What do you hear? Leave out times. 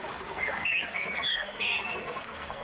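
Creek water running steadily.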